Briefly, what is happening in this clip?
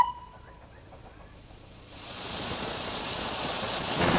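Small-scale live steam locomotive with a steady hiss of steam.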